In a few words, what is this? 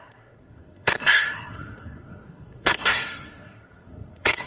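pistol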